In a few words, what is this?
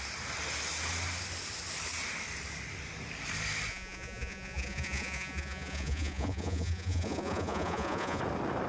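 vehicle road noise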